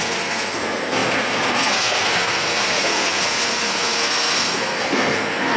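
Single-wire fully automatic chain link fence weaving machine running: a steady mechanical clatter of the weaving head and sprocket-driven mesh rolling, with a sharp knock about a second in and another about five seconds in.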